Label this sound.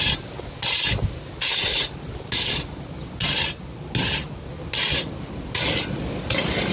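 shovel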